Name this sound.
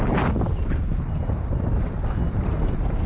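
wind noise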